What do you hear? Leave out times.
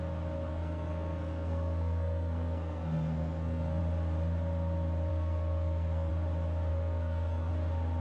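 Feed wagon unloading silage, its engine and discharge machinery running with a steady, loud drone.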